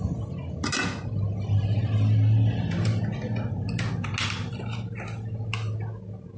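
A few short clicks and knocks from handling a rice cooker with its glass lid, over a low steady hum. At the end comes a sharp click as the rice cooker's Cook switch is pressed down to start cooking.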